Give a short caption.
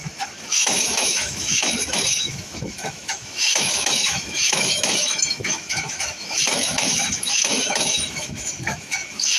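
Passenger train coaches rolling past on curved track, the wheels clattering over rail joints under a low rumble.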